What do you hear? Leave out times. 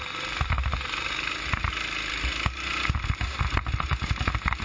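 Go-kart engine running under throttle through corners, heard from an onboard camera, with heavy wind buffeting and rattling on the microphone.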